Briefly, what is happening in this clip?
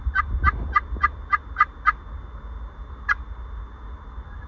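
Wild turkey yelps.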